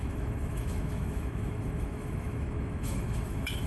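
Steady low background rumble, with one light clink of glassware near the end as the glass graduated cylinder is lifted from the separatory funnel.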